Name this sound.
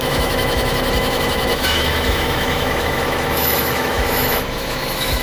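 lathe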